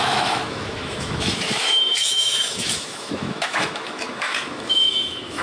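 Knocks and clinks of metal sewing machine parts and tools being handled while a hand sewing machine head is assembled. A short, high, steady beep sounds twice.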